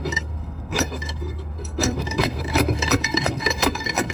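Light metal-on-metal tapping: a hammer striking a steel punch to drive a grease-covered part out of an old Reed vise, each blow a short ringing clink. The blows come a few at a time at first, then quicken to about three a second, and the part is coming out easily.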